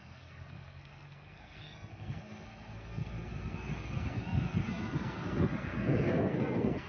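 A motor vehicle approaching and passing close by: a low engine rumble that grows steadily louder through the second half and peaks near the end.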